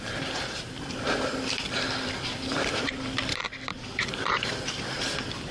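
Close rustling and sharp clicks of a police officer's gear and clothing rubbing against a body-worn camera while advancing with a rifle, the clicks thickest in the middle.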